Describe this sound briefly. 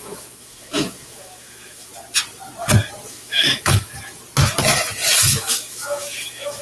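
Red slime being pressed, squeezed and kneaded by hand on a tabletop, giving irregular clicks and squelches.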